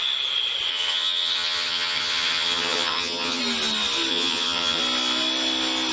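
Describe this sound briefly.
Electric angle grinder cutting through a thick aluminium downpipe casing: a loud, continuous high whine, with the motor's pitch sagging and recovering as the disc bites into the metal. The sound breaks off and resumes abruptly several times.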